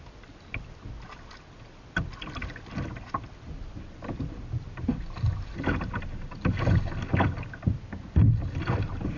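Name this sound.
kayak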